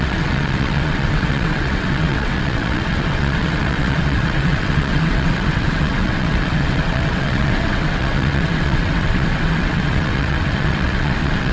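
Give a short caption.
Fire apparatus engines running steadily at the fire scene: a continuous low engine hum with an even background rush.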